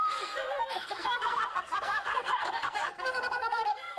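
A group of people laughing and calling out. It opens with a loud, high, held cry that rises and then stays level for about half a second.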